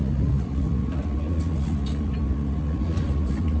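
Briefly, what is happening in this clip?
Steady low engine-like rumble.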